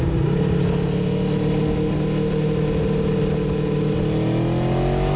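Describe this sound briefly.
Aprilia Tuono V4 motorcycle engine and exhaust pulling hard through the revs.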